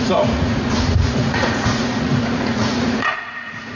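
Iron weight plates knocking against each other and against the loading pin of a plate-loaded seated calf raise machine. There are a few separate metallic knocks, the sharpest about three seconds in, over a steady hum.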